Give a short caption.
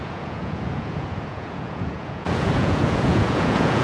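Ocean waves washing up on a shore.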